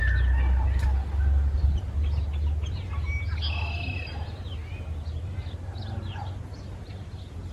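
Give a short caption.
Small birds chirping in short scattered calls.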